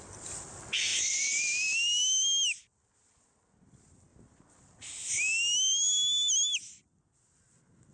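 Boatswain's whistle blown in two long, high, piercing blasts, each gliding upward in pitch and cutting off sharply; the second ends with a quick dip. A low rumble of wind runs underneath.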